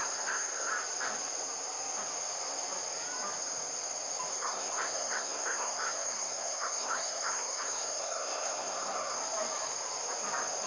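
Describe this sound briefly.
A steady, high-pitched insect chorus of crickets, ringing on without a break. Short runs of faint, quick chirps come and go several times beneath it.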